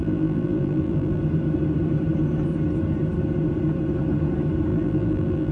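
Cabin noise of a Boeing 737-800 in flight, heard from a seat by the wing: the steady drone of its CFM56-7B turbofans and rushing air, with a few faint steady tones over it.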